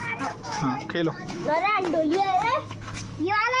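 Children's voices talking and calling out over one another, with two high-pitched calls, the second near the end. A steady low hum runs underneath.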